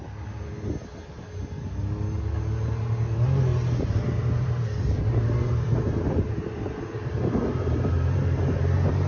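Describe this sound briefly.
Can-Am Maverick 1000 side-by-side's V-twin engine running as it is driven over sand dunes, heard from inside the open cab with wind buffeting the microphone.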